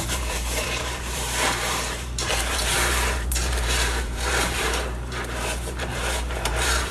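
A spoon stirring Rice Krispies cereal through sticky melted marshmallow in a nonstick pot: irregular scraping and rubbing, with a few light knocks against the pot, over a steady low hum.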